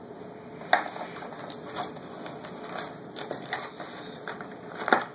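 Toy bulldozer and small hands scraping and knocking through crumbly dirt and rock chunks in a plastic tub: irregular clicks and taps, the sharpest about half a second in and near the end.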